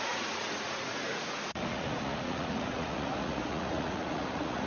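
White water rushing over rocks in a small landscaped cascade into a pool: a steady, loud hiss of falling water, with a brief dropout under two seconds in.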